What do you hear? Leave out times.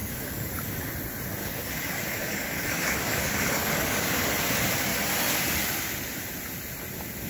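Sea surf.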